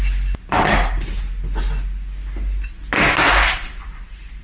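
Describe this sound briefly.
Steel plane iron and chip breaker clinking and knocking as they are handled on a wooden bench.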